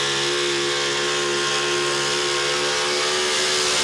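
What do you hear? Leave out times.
Super Stock 4x4 pulling truck's engine at full throttle under load while dragging a weight sled, with tires spinning.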